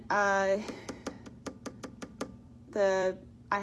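A woman's voice speaking in two short spurts, likely calling out the strum directions, with a quick run of about ten light clicks between them.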